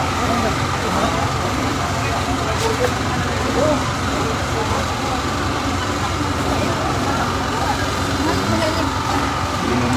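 Street background: a steady low hum from a running vehicle, with indistinct voices of people standing around.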